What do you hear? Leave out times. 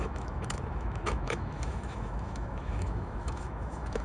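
Utility knife cutting into a sneaker: irregular sharp clicks and snaps as the blade works through the shoe, over a steady background hiss.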